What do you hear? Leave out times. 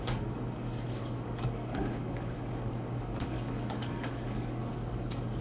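Baseball trading cards being flipped through a stack by hands in nitrile gloves: a few sharp, light clicks and snaps of card edges at irregular intervals, over a steady low hum.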